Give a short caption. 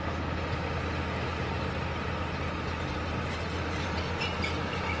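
Crawler bulldozer's diesel engine running steadily as the machine works and backs up a sandy riverbank.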